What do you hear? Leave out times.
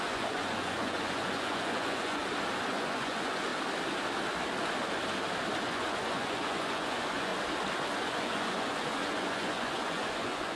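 Shallow stream rushing over rocks.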